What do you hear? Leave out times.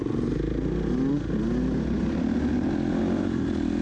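450 dirt bike engine being ridden, its revs rising and falling with the throttle.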